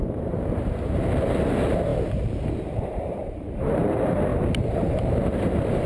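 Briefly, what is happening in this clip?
Wind rushing over an action camera's microphone during a tandem paraglider flight.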